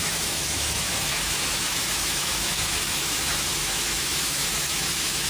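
Sliced bell peppers sizzling in a hot frying pan on a gas stove, a steady even hiss.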